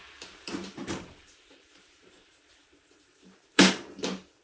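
Sharp knocks from hand work on a corrugated steel wall sheet lying on a wooden trailer deck: a pair about a second in and a louder pair near the end.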